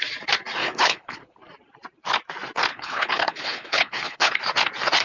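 Scissors snipping through a decor transfer sheet on its paper backing: a short run of quick cuts, a pause about one and a half seconds in, then a longer run of rapid snips.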